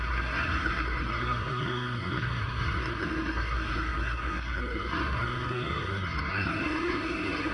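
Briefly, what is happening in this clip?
Motorcycle engine under way.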